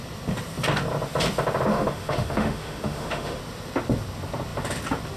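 A few light knocks and clicks, spaced about a second apart, as a varnished wooden cabin door is handled and swung open in a small room.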